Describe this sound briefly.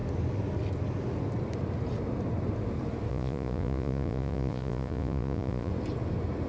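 Steady cabin noise of a car driving on a wet highway: a deep rumble of tyres and engine with the hiss of road spray.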